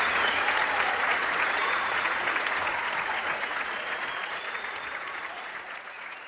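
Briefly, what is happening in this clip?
Large audience applauding, the applause fading out steadily.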